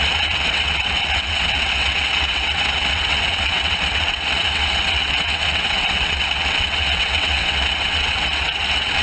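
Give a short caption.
Loud, steady wind noise on a camera mounted outside a light high-wing airplane in flight, over the steady drone of the plane's engine.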